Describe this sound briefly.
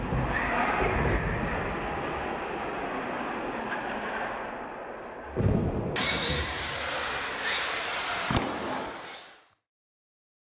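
Radio-controlled monster truck driving and jumping on a concrete floor: a steady rush of motor and tyre noise broken by repeated sharp knocks as it lands and bangs into things, with people talking in the background.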